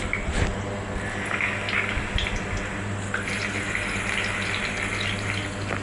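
Marinated fish pieces frying in hot mustard oil in an iron karahi: a faint, steady sizzle with scattered small crackles and pops.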